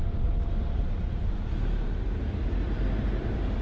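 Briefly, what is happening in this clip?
Toyota Hilux driving on a dirt road, heard from inside the cab: a steady low rumble of tyres and engine.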